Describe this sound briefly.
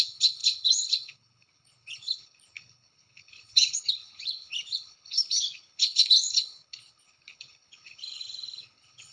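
Cinereous tits (gelatik batu) calling.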